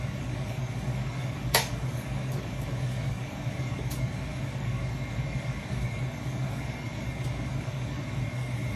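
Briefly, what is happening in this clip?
Steady low hum of a kitchen while a pot of soup cooks on a lit gas burner, broken by four sharp clicks as seasoning containers are handled over the pot.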